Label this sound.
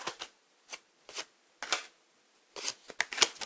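playing cards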